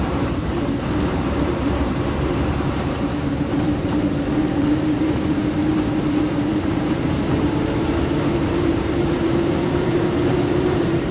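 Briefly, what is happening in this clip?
Diesel engine of an Ashok Leyland MSRTC bus running on the road, a steady drone whose pitch rises and falls slightly as the bus speeds up and eases off.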